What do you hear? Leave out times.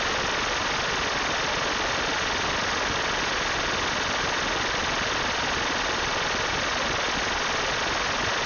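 Loud, unchanging wall of dense noise spread from low to high pitch, with no words or tune to be made out: the masking sound of a subliminal affirmation track.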